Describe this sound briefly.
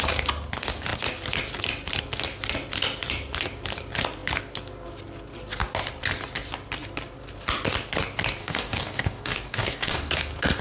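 A deck of round oracle cards being shuffled by hand: quick runs of light clicks and snaps as the cards slap together, broken by short pauses.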